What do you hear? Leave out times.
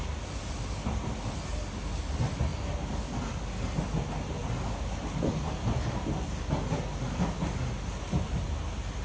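Inside a Kawasaki & CSR Sifang C151A metro carriage under way: a steady low rumble of wheels on track.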